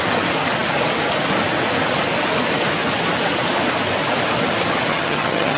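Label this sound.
stream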